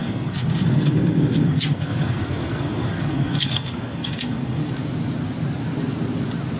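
Steel privy probe being pushed into frozen ground, giving a few sharp metallic clicks and scrapes, the loudest about two seconds in. The probe is stopping at the frost layer and can't go deep.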